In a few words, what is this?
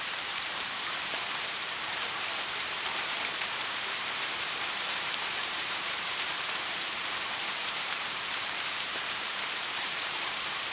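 rain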